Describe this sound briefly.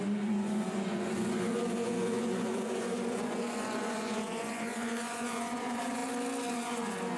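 A pack of mini stock race cars on a dirt oval, several engines running hard at once. Their overlapping notes rise and fall in pitch as the cars lift for the turns and accelerate out of them.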